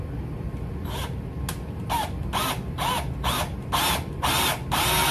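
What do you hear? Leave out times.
Power drill with a 3/16-inch bit boring a shallow hole into the plastic rail of a Nerf Stryfe blaster. It starts with about eight short trigger pulses, the motor whine rising and falling with each, and ends with two longer steady runs.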